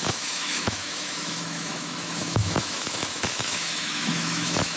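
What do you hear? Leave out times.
Oxy-fuel gas welding torch hissing steadily while welding filler rod into a piston's ring grooves.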